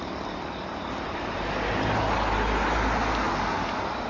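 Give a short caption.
Road traffic: two vehicles pass along the street.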